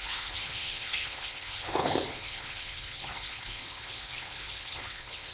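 Chopped onion sizzling in hot oil with mustard seeds and cumin in a non-stick kadhai: a steady frying hiss, with a short knock about one and a half seconds in.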